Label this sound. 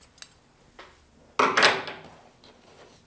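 scissors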